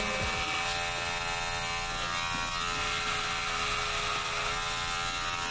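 Electric hair clippers buzzing steadily while trimming a thick moustache and beard.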